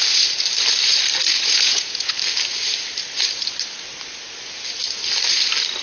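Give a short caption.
Footsteps crunching and crackling over dry brush and dead sticks.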